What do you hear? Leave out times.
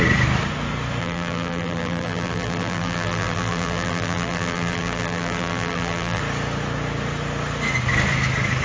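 Homemade 'Franken blower' snowblower, a John Deere DRS-27 fitted with a Princess Auto replacement engine, running steadily while it clears heavy wet snow.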